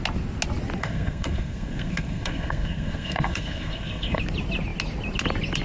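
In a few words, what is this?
water slosh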